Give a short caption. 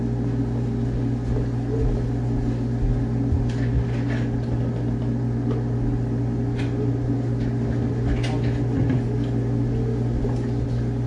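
Steady hum of a running kitchen appliance, with a few light knocks of a knife on a wooden cutting board as raw chicken breast is cut into pieces.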